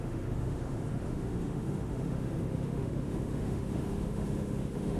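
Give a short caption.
Motorcycle engine running steadily at cruising speed, heard from the moving bike itself, with a constant rush of wind and road noise.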